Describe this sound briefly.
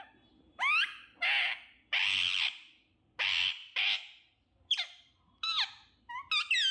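Pet rose-ringed parakeet (desi parrot) calling and chattering.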